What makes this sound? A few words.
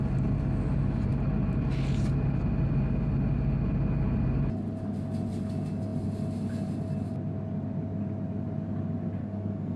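kitchen hum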